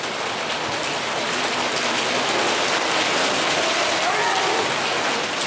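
A large choir making a rain simulation with their hands: a dense, even patter, like rain, that slowly swells.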